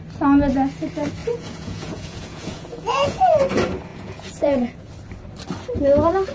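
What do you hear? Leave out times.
Speech only: short bursts of talk from women and a child in a small room.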